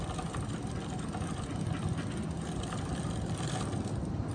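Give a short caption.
Rockrider mountain bike's chain running steadily as the cranks are turned by hand, the chain drawn through a rag to wipe off degreaser.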